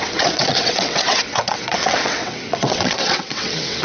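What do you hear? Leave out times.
Plastic shrink wrap and card packaging crinkling and tearing as a sealed trading-card box and its pack are unwrapped by hand, with many small clicks and crackles.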